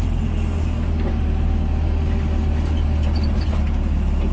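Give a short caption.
Doosan DX55 mini excavator's diesel engine running steadily under load, heard from inside the cab, with a hydraulic whine that rises and falls as the boom and bucket work. A few brief knocks sound through it.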